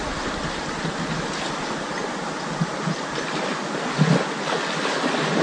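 Steady sound of creek water, with a few small splashes and thuds in the second half as a snorkeller ducks under the surface.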